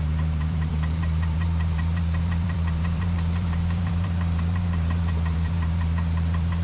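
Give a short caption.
Side-by-side UTV engine running under load.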